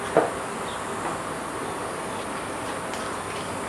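A steady background hum and hiss, with one brief soft knock about half a second in.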